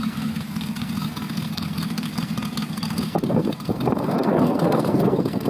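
A 1960 Ford F-100's 400 V8 engine idling steadily, growing louder about three seconds in.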